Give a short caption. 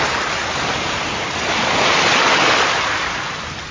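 Sea waves surging onto a rocky shore in three long swells.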